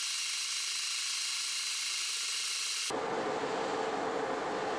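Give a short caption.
Manual metal lathe running as it turns a taper on a steel workpiece: a steady machine whine with a fixed set of tones.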